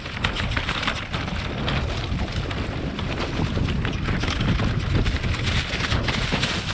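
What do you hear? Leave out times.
Mountain bike descending a dry, rocky trail: tyres crunching over dead leaves, dirt and loose stones, with frequent small knocks, under heavy wind buffeting on the camera microphone.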